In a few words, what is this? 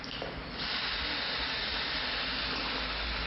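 breath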